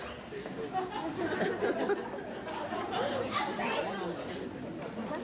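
Indistinct chatter of many voices talking at once, with no single clear speaker.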